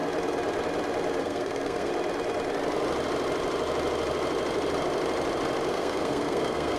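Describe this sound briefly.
Usha Janome Stitch Magic electric sewing machine running steadily at speed, driven by its foot control while stitching a rolled picot hem.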